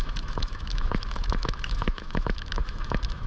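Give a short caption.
Mountain bike riding fast over a wet, muddy dirt trail: a steady rush of tyre and wind noise with a low rumble, broken by frequent sharp clicks and knocks as the bike rattles over bumps.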